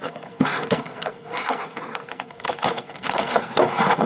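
Clear plastic blister insert of a Pokémon card collection box clicking and crackling as it is gripped and pried at: a run of irregular sharp clicks, the loudest near the end.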